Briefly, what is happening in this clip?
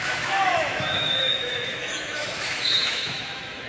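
Indoor volleyball play in a gym hall: players calling out and chattering, short high squeaks of sneakers on the court floor, and sharp smacks of the ball being hit, echoing in the large hall.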